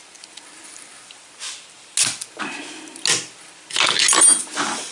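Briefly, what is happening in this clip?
Small metal clicks, scrapes and clinks of pliers and a thin metal tool working at a lock cylinder, prying out a stuck retaining clip. The sounds are irregular.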